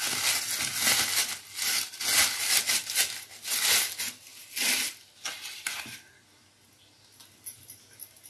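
Flour being sifted by hand through a plastic sieve: irregular scratchy rustling as the hand rubs the flour through the mesh, fading out about six seconds in.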